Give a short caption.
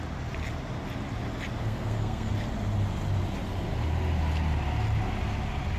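A city bus driving past on a wet street.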